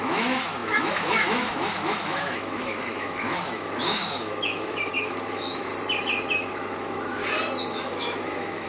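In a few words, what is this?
RC car engine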